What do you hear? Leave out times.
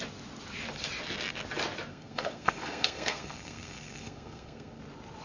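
Loose paper sheets being handled and rustled.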